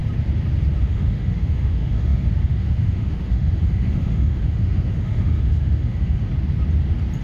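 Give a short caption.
Inside the cabin of a Boeing 787-8 during takeoff.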